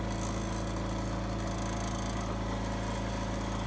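Mini combine harvester running steadily: its engine and threshing drum and cleaning fan give an even mechanical drone while threshed paddy goes into the sack.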